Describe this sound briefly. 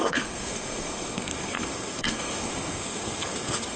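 Scattered sharp clicks and light knocks as a battery charger's circuit board and metal case are handled and pried apart during disassembly.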